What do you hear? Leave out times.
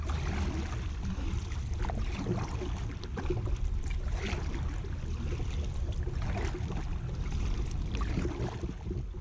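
Kayak moving down a fast river: water rushing and splashing against the hull.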